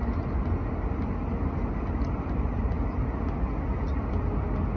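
Airliner cabin noise: a steady, loud low rumble of engines and rushing air with no change.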